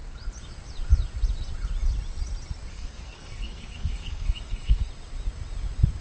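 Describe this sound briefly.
Outdoor ambience.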